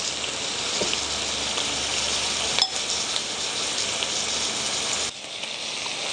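Thin slices of beef brisket sizzling on a hot stone tabletop grill, a steady hiss, with a light click about two and a half seconds in.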